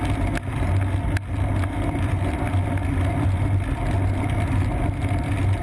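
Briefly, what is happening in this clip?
Road noise picked up by a seat-post-mounted GoPro Hero 2 on a bicycle riding over wet pavement: a steady low hum with frequent small knocks from bumps in the road.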